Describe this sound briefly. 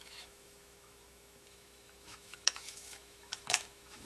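Tailor's chalk drawn along a ruler on rayon fabric: faint scratchy strokes.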